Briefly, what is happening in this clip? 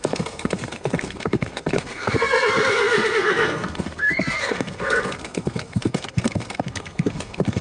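Horse and chariot: rapid hoofbeats run throughout.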